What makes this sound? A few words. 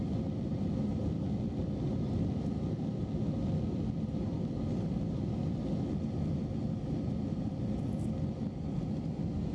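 airliner cabin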